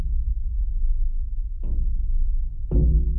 Alausai, Lithuania, heavy rain drops
Geophone on a metalic fragment of window in abandoned building. Rain drops falling...
Utenos apskritis, Lietuva